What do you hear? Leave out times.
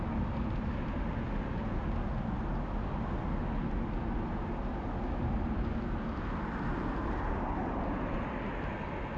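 Steady wind rush on a handlebar-mounted action camera and tyre noise from a bicycle riding along a city street, with road traffic alongside.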